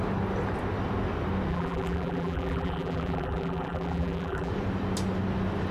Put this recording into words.
construction noise from the opposite side of the building